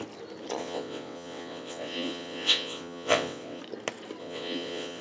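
Eating sounds: flake cereal crunched and chewed, with a few sharp clicks of spoons against plastic bowls, two of them about a second past the middle, and brief faint voice sounds.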